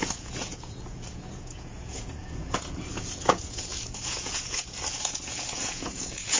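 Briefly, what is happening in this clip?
Plastic packaging and bubble wrap crinkling and rustling as it is handled and unwrapped, with a few sharp clicks along the way.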